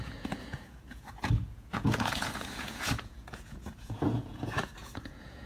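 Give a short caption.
Trading cards being handled: cards sliding and flicking against one another as they are thumbed through, and a thin plastic card sleeve rustling, heard as scattered soft rustles and light clicks.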